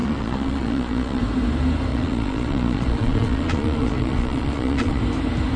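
Small electric exhaust fan running with a steady whirring hum.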